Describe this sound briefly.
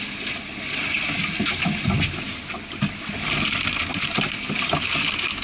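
Water lapping and slapping against the hull of a small boat drifting on open sea.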